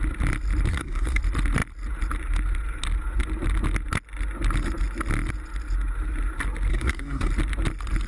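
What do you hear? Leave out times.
Mountain bike ridden over a rocky dirt trail, heard from a camera mounted on the bike: heavy wind rumble on the microphone with the rattle and clatter of the bike over stones.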